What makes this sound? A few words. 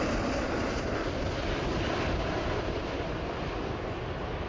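jet airliner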